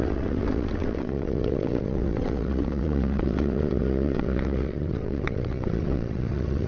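Scooter engine running steadily while riding an off-road track. Its drone shifts in pitch a couple of times, with occasional knocks and clatter from the rough ground.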